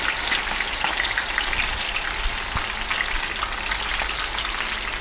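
Funnel cake batter frying in hot oil in a cast iron skillet: a steady sizzle with scattered crackling pops as the batter is drizzled in.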